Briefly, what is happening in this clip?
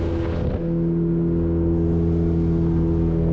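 Mercury outboard motor on a small motorboat running steadily at speed.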